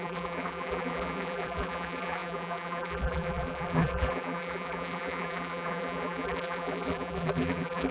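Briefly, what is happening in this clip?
Honeybees and wasps buzzing in flight around a water source: a steady hum of many wings, with a few brief louder buzzes as single insects pass close by.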